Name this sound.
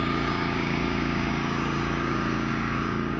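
generator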